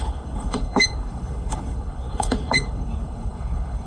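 Keypad buttons on a myenergi Zappi EV charger pressed twice, about a second in and near three seconds in; each press gives a soft click and then a sharper click with a short high beep.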